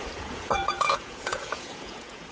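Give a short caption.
Metal pot lid clanking against an aluminium cooking pot.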